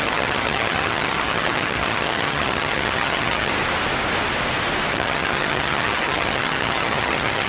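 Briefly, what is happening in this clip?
Waterfall: a steady, unbroken rush of falling water, an even hiss with no breaks or changes.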